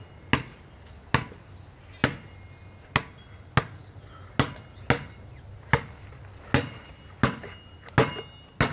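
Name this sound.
basketball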